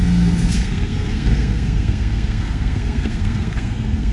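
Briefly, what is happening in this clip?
Low, steady rumble of car traffic on a snowy town street.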